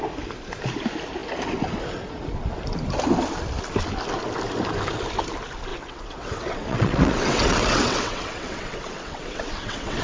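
Sea waves washing against shore rocks, with one larger surge about six and a half seconds in, over wind buffeting the microphone.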